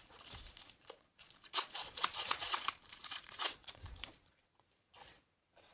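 Plastic candy wrapper being crinkled and torn, in a run of dense crackles from about one and a half seconds in to nearly five, with lighter crinkling before it.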